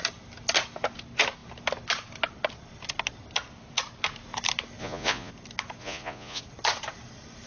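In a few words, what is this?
plastic cup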